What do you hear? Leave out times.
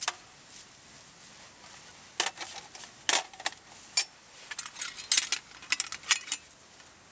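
Thin metal plates and wire legs of a mini folding fire stand clinking and scraping as it is taken from a cloth pouch and put together by hand, with irregular sharp clinks throughout.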